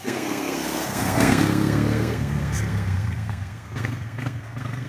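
Small engine of a child's ride-on vehicle running close by. It gets louder and revs up about a second in, then runs on steadily.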